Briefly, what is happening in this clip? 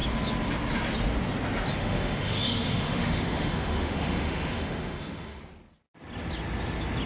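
Steady outdoor ambience, a low rumble and hiss like distant traffic.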